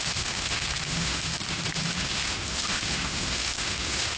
Vyskov, Czech Republic - Black water spraying from a leak in the rusty pipes
Rusty pipes carry dirty water to the settling pools pass here now covered with course grass. The pipe has sprung a leak.